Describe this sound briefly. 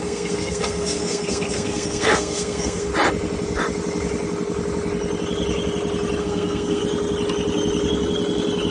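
An engine idling steadily.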